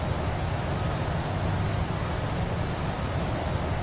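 Steady, even rushing noise with a low rumble underneath. It sets in abruptly and holds at one level.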